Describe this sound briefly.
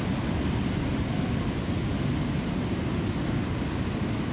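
Ocean surf breaking and washing onto a sandy beach: a steady, even rush of waves, heaviest low down, with no single crash standing out.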